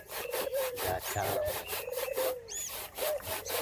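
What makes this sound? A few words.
handsaw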